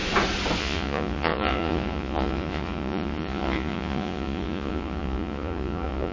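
Passenger carriages of a steam-hauled train rolling past, their wheels clicking irregularly over rail joints over a steady rumble. A hiss stops about a second in.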